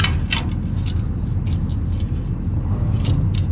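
Dump truck engine idling steadily, with a few short scraping and rubbing sounds of a hand working the steel side panels.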